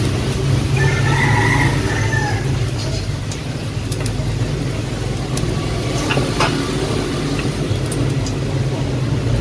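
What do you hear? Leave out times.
Minced garlic sizzling in hot cooking oil in a steel wok.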